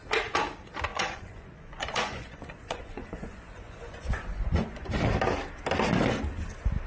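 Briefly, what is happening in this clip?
Hard plastic crocodile-dentist toy clicking and knocking as an otter rummages in its mouth.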